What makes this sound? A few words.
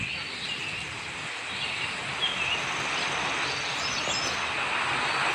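outdoor ambience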